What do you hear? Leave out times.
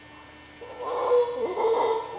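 Mantled howler monkey calling.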